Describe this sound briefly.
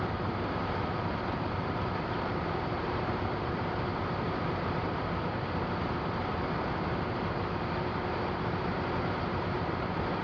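Cummins ISX15 14.9-litre inline-six turbo diesel idling steadily, with an even low drone and a couple of faint steady whines above it.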